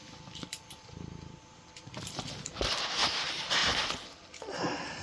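Domestic cat purring softly right at the microphone, interrupted by a sharp tap and about a second of rustling as its fur brushes close to the phone.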